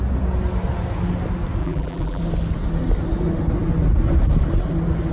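A lorry and a motorhome driving along a road, heard as a steady engine hum over a low rumble that swells about four seconds in.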